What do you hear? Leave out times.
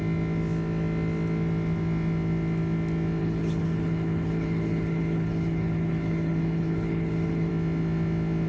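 Boeing 767 cabin noise while climbing after takeoff: the wing-mounted turbofan engine's steady drone with a strong low hum over a constant rush of air.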